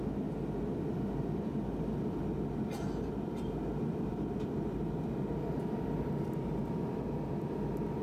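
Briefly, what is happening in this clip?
Steady cabin noise inside an MD-88 airliner descending on approach: a deep, even rush of airflow and engines, with a faint steady whine above it.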